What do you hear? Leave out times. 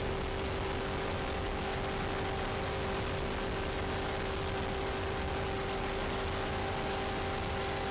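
NASCAR-style stock car's V8 engine running flat out at a steady, unchanging pitch, heard from inside the cockpit. Very loud, with a constant rush of wind and road noise.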